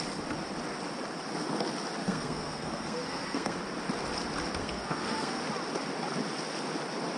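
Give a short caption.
Whitewater rapid rushing and churning in a steady roar, heard from a kayak in the rapid.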